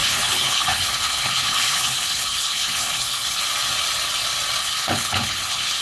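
Okra, onion and tomato sizzling in a hot non-stick saucepan as they are stir-fried with a wooden spoon, a steady frying hiss. Two sharp knocks come close together about four and a half seconds in.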